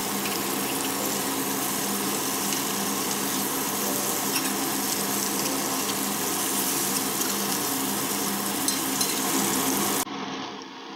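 Marinated salmon pieces shallow-frying in hot oil in a pan: a faint, steady sizzle with light crackling. It stops abruptly about ten seconds in.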